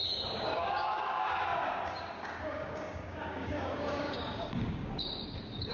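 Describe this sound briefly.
Basketball game sound echoing in a gymnasium: a ball bouncing and players calling out on the court.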